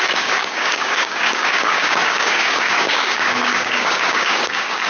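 Audience applauding: many hands clapping together in a dense, continuous spread of claps.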